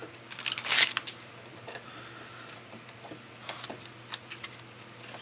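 Light handling noises on a workbench: a brief scrape or rustle about a second in, then scattered soft clicks and taps, over a faint steady hum.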